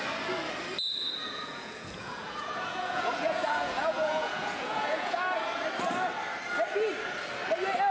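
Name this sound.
whistle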